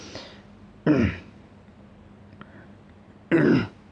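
A person clearing their throat twice, two short gruff sounds about a second in and near the end.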